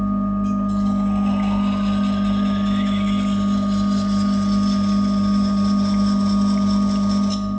monheim, klappertorstr, fischräucherei - monheim, klappertorstr, fischräucherei, messer
schärfen eines messers am motorisiertem schleifstein
soundmap nrw - social ambiences - sound in public spaces - in & outdoor nearfield recordings
klappertorstr, fischräucherei weber